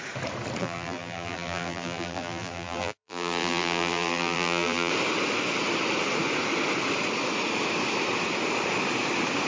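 Stream water rushing over boulders in a small rocky cascade: fainter at first, then loud and steady after the sound cuts out for an instant a little over two and a half seconds in.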